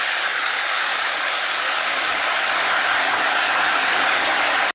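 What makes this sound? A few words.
sizzling food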